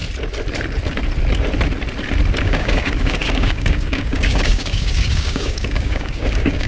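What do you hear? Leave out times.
Mountain bike riding down rock slabs: tyres rolling over rock, with many quick clicks and rattles from the bike over a steady low rumble.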